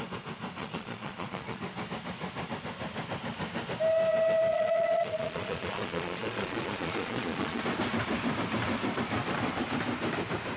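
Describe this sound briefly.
Steam tank locomotive working a passenger train past at speed, its exhaust beating rapidly.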